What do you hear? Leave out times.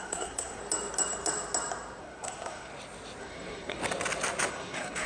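A stirrer clinking and tapping irregularly against the wall of a small glass beaker as cold-setting mounting powder and liquid are mixed into a paste that is starting to set.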